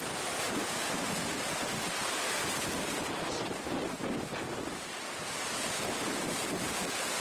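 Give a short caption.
Heavy storm surf breaking and washing up the beach in a nor'easter, with strong wind buffeting the microphone; a loud, continuous rush.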